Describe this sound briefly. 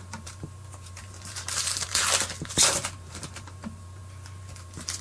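Foil wrappers of baseball card packs being torn open and crinkled, in irregular bursts of crackling with short pauses between them.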